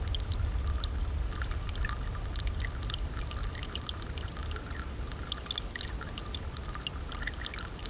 Unnamed Road, Harku, Harju maakond, Eesti - Drainage crossing the health trail.
Drainage crossing the health trail. Bicycles and joggers passing by. Recorder: Zoom H6, MSH-6 mic capsule
30 September